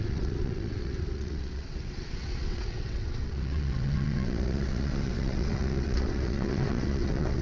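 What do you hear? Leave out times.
Engine of a moving road vehicle running steadily under heavy wind noise on the microphone.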